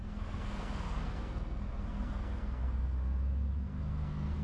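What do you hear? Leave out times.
Diesel engine of a refuse truck running.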